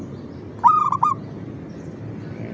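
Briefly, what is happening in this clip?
Caged zebra dove (perkutut) cooing.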